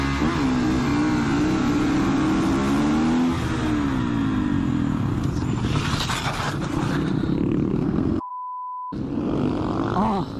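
Supermoto motorcycle engine revving up and down through the gears, then a burst of scraping noise about five and a half seconds in as the bike goes down. A single steady beep about eight seconds in, and the sound cuts off shortly before the end.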